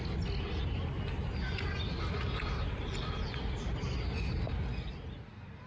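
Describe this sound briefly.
Small birds chirping here and there over a steady low rumble of outdoor background noise.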